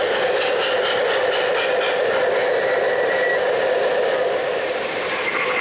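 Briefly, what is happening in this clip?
O-gauge three-rail model trains running over the track: the steady mechanical running of locomotive motors and wheels on the rails.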